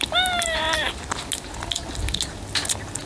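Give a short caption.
A kitten chewing wet cat food, with a continual run of small wet clicks and smacks.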